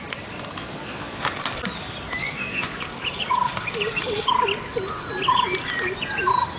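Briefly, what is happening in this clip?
Wild birds calling over a steady high-pitched insect drone.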